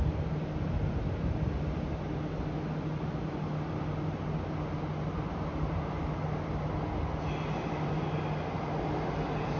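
West Kyushu Shinkansen N700S train approaching along the elevated track: a steady noise with a constant low hum, and faint high whining tones joining about seven seconds in.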